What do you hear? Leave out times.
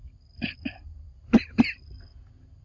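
A few short, sharp macaque calls.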